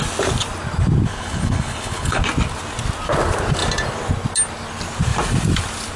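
Scattered light clicks and knocks from hand tools and a plastic tool case being handled, with a few dull low thumps.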